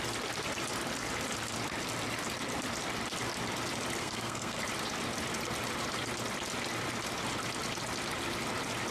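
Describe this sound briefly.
Water from an artificial rock-face waterfall fountain splashing and trickling into its pool: a steady wash of falling water with scattered sharper drips and splashes.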